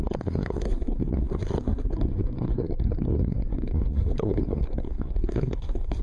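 Whitewater rapids at high water rushing around an inflatable raft, a deep, muffled, steady rush of water and wind on the microphone, with scattered sharp taps and knocks.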